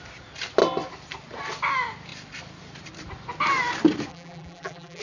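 Chickens clucking: three short calls, each falling in pitch.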